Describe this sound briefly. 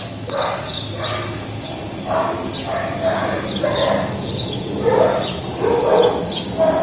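Small birds chirping throughout.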